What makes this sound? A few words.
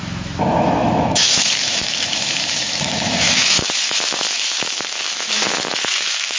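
knife chopping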